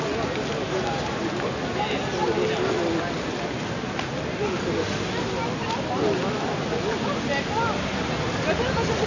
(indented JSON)
{
  "title": "barcelona, la rambla",
  "date": "2010-04-29 10:10:00",
  "description": "street life on the famous ramblas on a friday morning in spring - dense street traffic and shopping pedestrinas\ninternational city scapes - topographic field recording and social ambiences",
  "latitude": "41.38",
  "longitude": "2.17",
  "altitude": "23",
  "timezone": "Europe/Berlin"
}